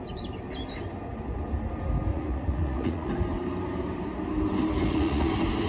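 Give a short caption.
RER C double-deck electric train running past, its rumble growing steadily louder, with a motor whine that slowly rises in pitch.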